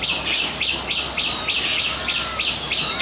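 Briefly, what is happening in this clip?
Birds chirping.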